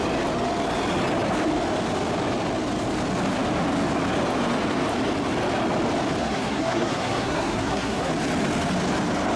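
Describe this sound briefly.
Freight train of autorack cars rolling past at speed: the steady, loud rumble and clatter of steel wheels on the rails, with a steady tone running through it.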